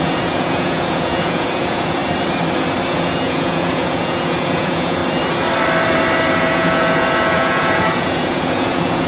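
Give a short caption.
Steady drone of the ferry Salish Orca's engines and propulsion as it pulls away from the berth.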